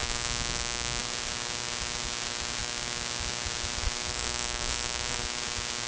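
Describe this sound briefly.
Steady electrical mains hum: a buzz made of many evenly spaced tones over a layer of hiss, unchanging throughout.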